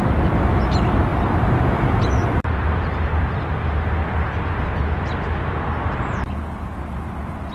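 Outdoor ambience: a steady low rumble of traffic, with small birds chirping briefly now and then. The background changes abruptly twice, about two and six seconds in.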